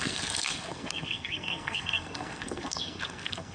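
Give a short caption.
A bird calls over and over with short falling chirps.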